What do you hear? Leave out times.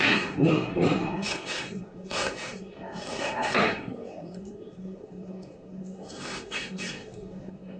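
Kitchen knife chopping a red onion on a wooden cutting board: irregular knocks of the blade striking the wood.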